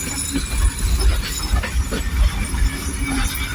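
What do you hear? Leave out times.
Heritage passenger carriages rolling past close by, their wheels running steadily on the rails, with a heavy low rumble throughout.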